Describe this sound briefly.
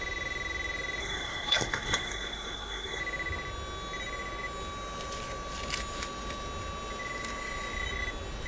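A hand digging pick scraping into gravel and knocking on rock, in scattered strokes.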